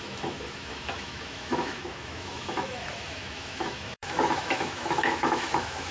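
Wooden spatula stirring and scraping grated coconut with date-palm jaggery in a nonstick wok, over a steady sizzle as the jaggery's liquid cooks off and the mixture turns sticky. There is a momentary gap just after four seconds in, and the scraping is busier after it.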